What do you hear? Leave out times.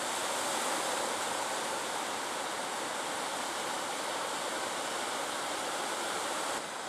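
Steady rush of breaking surf and sea.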